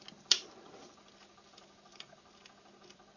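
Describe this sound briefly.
Sparse small clicks and taps of Nokia 6300 phone parts being handled during reassembly.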